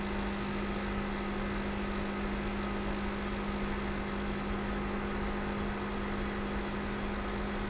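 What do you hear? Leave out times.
Honda CRF250 Rally's single-cylinder engine running at steady, unchanging revs, over a low rush of wind and road noise.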